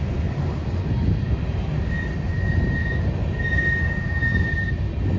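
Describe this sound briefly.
Freight train rolling past, a steady rumble of wheels on the rails.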